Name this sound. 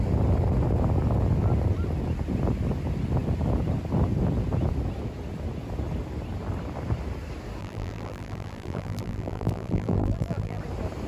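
wind and surf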